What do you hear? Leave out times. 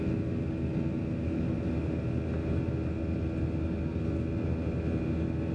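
Cabin noise of a Boeing 737-800 climbing after takeoff, heard from a seat over the wing: the CFM56-7B turbofan engines' steady rumble with a few steady humming tones above it.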